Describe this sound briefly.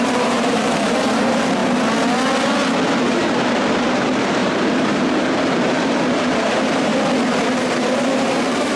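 Midget race car engines running hard on track inside an arena, several cars at once, their pitch rising and falling as they lap.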